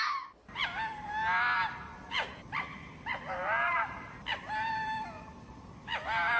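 Fox giving a series of about eight short, high-pitched whining calls that waver up and down in pitch.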